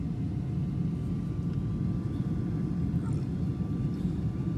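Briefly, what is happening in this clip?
Steady cabin noise inside a Boeing 777-300ER climbing after takeoff: a loud, even rumble of its GE90 jet engines and rushing air, with a faint steady whine on top.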